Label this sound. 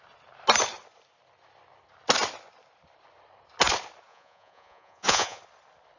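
pistol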